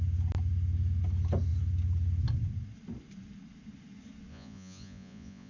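Toyota car engine idling with a loud, deep exhaust drone from an exhaust that needs replacing; it shuts off about two seconds in. After that only a few faint metallic clicks and knocks are heard.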